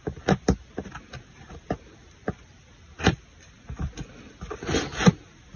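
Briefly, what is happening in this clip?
Scissors cutting through scrapbook paper: a long run of short, irregular snips, with the paper rustling and sliding as it is handled between cuts.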